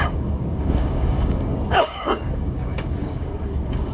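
Volvo B8L double-decker bus under way, heard from on board: steady low rumble of its Volvo D8K diesel engine and road noise. Two brief harsh sounds cut in, one at the very start and one about two seconds in.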